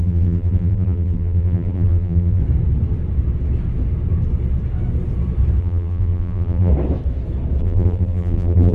Zugansage Bern mit Weiterfahren
Zugansage für Weiterfahrten